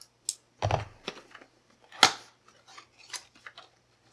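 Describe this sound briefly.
Product packaging being cut open with a knife and handled: scattered sharp crinkles, clicks and crunches.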